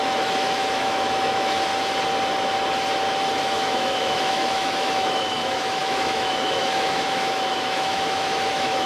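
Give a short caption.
Two vacuum cleaner motors, an Electrolux UltraFlex and a Kirby G2000 Gsix, running together with a loud, steady whine while their hoses draw against each other through a short piece of pipe.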